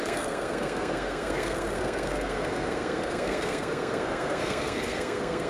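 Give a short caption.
Steady rush of river water running over rapids.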